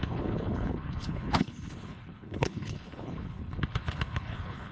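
Single shots from M2 .50-caliber machine guns on a firing range: two loud, sharp reports about a second apart, with fainter shots around them.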